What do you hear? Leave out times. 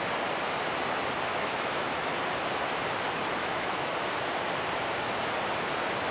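Steady, even rushing noise, unchanging, with no distinct calls or clicks.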